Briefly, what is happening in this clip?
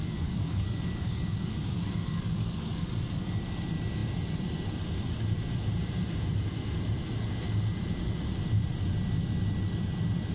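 Cessna Grand Caravan 208B's Pratt & Whitney PT6A turboprop and propeller, heard from inside the cabin while the plane rolls on the ground after landing. It is a steady, loud drone with a thin, steady high whine over it.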